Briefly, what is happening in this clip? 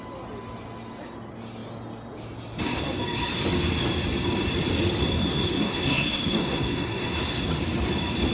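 A train passing with its wheels squealing in high, steady ringing tones.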